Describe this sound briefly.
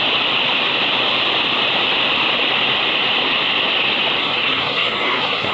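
Steady rush of flowing water.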